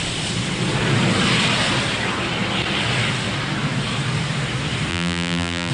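Twin jet engines of a NASA F/A-18 Hornet running as it taxis along the runway: a steady rushing noise with a hissing whine.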